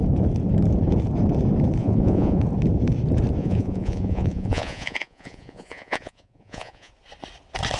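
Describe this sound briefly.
Boots walking fast through snow on lake ice.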